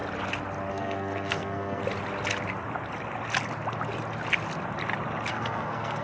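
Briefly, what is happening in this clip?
Water slapping and splashing against an inflatable kayak, many small clicks of it, over the steady hum of highway traffic.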